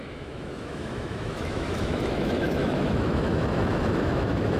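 Sea surf surging and washing over shoreline rocks, building in loudness over the first two or three seconds and then running on steadily.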